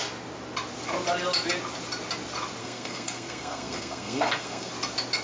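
A spoon stirring and scraping in an aluminium saucepan while onion, garlic and ají pepper pastes sizzle in hot oil, the base of a soup being toasted. A louder burst of noise comes right at the start, then lighter scrapes and clicks.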